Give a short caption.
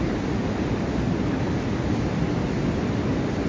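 Waterfall rushing: a loud, steady roar of falling water.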